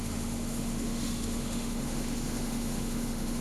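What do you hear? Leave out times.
Volvo B7TL bus heard from inside the saloon while under way: the engine runs with the steady whine of its cooling fan, the 'hoover' sound these buses are known for.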